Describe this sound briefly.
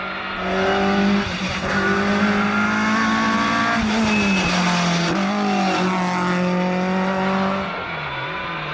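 Peugeot 205 rally car's engine held at high revs while driving hard uphill, heard from inside the cabin.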